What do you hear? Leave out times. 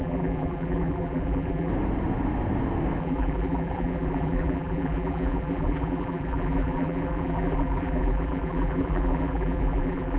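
Steady cabin noise of an Airbus A321 on approach, heard inside the cabin: the drone of its turbofan engines and the rush of air over the fuselage, with a steady low hum running through it.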